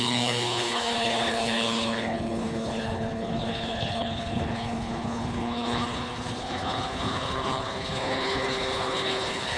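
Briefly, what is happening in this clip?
Radio-controlled aerobatic model airplane's engine and propeller running at high revs, a loud continuous buzz whose pitch rises and falls as the plane throttles and manoeuvres.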